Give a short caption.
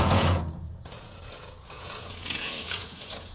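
Black corrugated plastic pipes being dragged across and off a flatbed trailer's deck, the ribbed pipe scraping and rattling as it slides.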